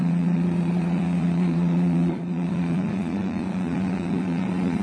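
Large mining haul truck's diesel engine running with a steady low drone while the truck tips its raised dump body; the level and pitch drop slightly a little over two seconds in.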